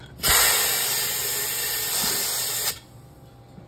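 Compressed air from a shop air hose hissing into a small 16x6.50-8 turf tire on its rim: one steady hiss of about two and a half seconds that starts and cuts off sharply.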